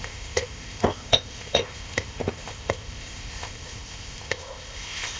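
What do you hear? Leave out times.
Wooden spoon knocking and scraping against a nonstick pan while stirring sliced onions and chopped tomatoes, with a light sizzle.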